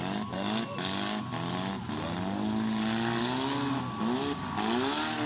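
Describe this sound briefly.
Engines of several demolition-race cars revving up and down, the pitch rising and falling again and again.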